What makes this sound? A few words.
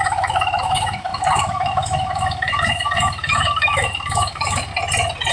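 tractor engine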